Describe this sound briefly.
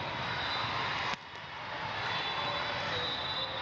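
Loud, steady din of a crowded indoor volleyball tournament hall, with many courts, players and spectators blending into one continuous noise.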